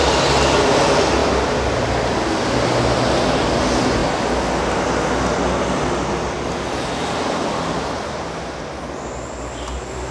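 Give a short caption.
Road traffic going by.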